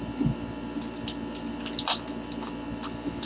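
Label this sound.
handling noise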